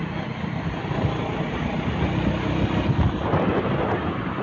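Loud, steady wind noise buffeting the microphone of a phone carried on a moving motorcycle, with the motorcycle and road noise underneath.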